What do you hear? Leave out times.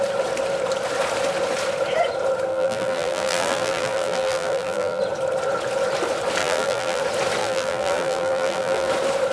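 Water splashing and sloshing in a small above-ground pool as a cocker spaniel paddles about, over a steady droning hum.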